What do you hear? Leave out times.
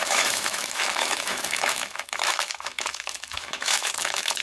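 Plastic piping bags crinkling as they are snipped open with scissors and squeezed, spilling plastic beads and cut straw pieces into the bowl with a dense crinkling rattle. A few sharp snips come first.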